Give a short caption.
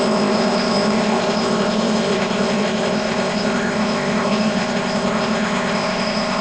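DJI Phantom quadcopter's propellers and motors humming steadily, a constant high-pitched drone with no change in pitch.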